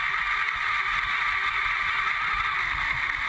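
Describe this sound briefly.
Radio-controlled speedboat running at speed, heard from a camera on its own deck: a steady high motor whine over rushing water and wind.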